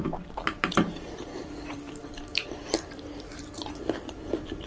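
Close-up wet chewing and mouth clicks of someone eating rice, daal and vegetables by hand, with scattered short smacks and crackles.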